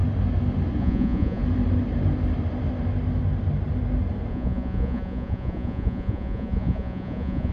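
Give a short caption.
Lockheed C-130 Hercules turboprop engines and propellers running: a steady low drone with a hiss over it.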